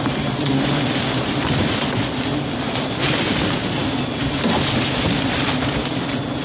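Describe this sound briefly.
Scattered light crackles and snaps, like twigs and leaves being disturbed, over a faint steady background hum. The clicks come irregularly.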